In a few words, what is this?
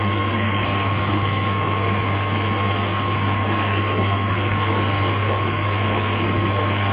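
mains hum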